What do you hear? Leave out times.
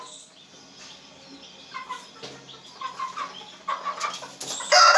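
Aseel roosters clucking.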